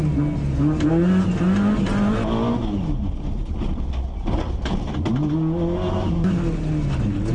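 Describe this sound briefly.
Engine of a tuned Suzuki Jimny Wide (JB33), heard from inside the cabin, revving up and down over and over under hard throttle as the car is driven on snow.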